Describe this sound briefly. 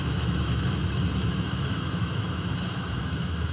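1971 Alfa Romeo 1750 GTV's twin-cam four-cylinder engine running steadily on the move, mixed with tyre and road noise and wind buffeting a camera microphone mounted on the outside of the car.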